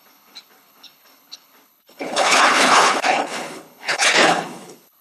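Small countertop oven: light metallic ticks about twice a second, like a mechanical timer, then a long scraping rush and a sharp metal clank about four seconds in, the door and wire rack being handled.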